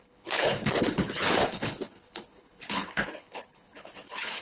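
A cat's claws scrabbling and scratching on a cardboard slide as it climbs up it: a dense run of loud scraping about half a second in, lasting over a second, then scattered shorter scratches and taps.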